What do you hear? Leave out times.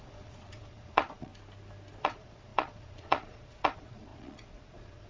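Small precision screwdriver turning a tiny screw into a plastic model part.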